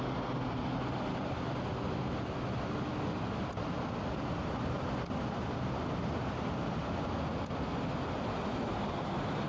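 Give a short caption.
Caterpillar diesel generator sets of 1250 kVA running steadily: a loud, even engine drone with a steady low hum.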